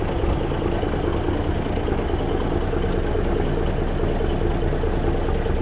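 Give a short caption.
Peterbilt 352 cabover's diesel engine idling steadily.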